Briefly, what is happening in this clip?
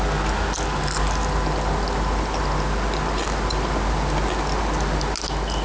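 A person chewing raw beef koi with mouth sounds and scattered short clicks, over a loud, steady low engine drone with a constant hum.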